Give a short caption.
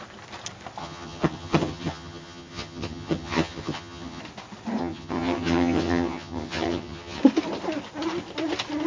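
Zuchon puppies play-fighting.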